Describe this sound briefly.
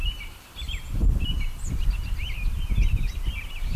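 Several songbirds chirping and trilling, over irregular low gusts of wind buffeting the microphone.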